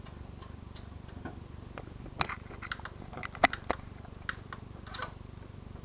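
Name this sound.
VCR mechanism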